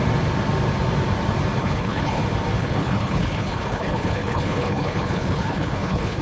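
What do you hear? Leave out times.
Rubber extrusion and vulcanization line running.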